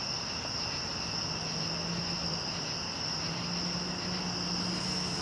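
Crickets chirping in a steady, unbroken high-pitched chorus. A faint low hum joins in about one and a half seconds in.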